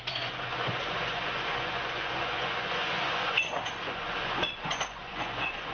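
Diced potatoes sautéing in a pot with a steady sizzle, with a few light metal clinks from a spoon at the pot.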